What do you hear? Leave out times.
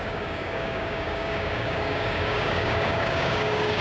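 Hector Rail diesel freight train approaching and passing at a level crossing.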